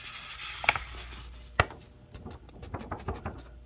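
Printed DTF transfer film and paper rustling and crackling as the sheet is handled and tilted, with two sharper crackles about one and two seconds in, then a run of small ticks and rustles.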